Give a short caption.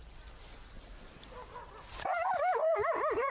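An animal calling.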